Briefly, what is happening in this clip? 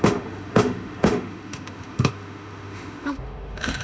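Light clicking and clinking of small metal parts and tools being handled.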